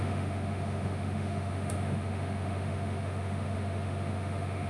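Steady low background hum, like a fan or electrical hum picked up by the microphone, with one faint short tick about two seconds in.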